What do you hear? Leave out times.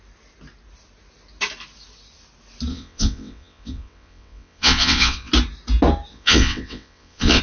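Irregular clicks, clinks and knocks of hand tools, small computer fans and aluminium heatsinks being handled and set down on a wooden workbench.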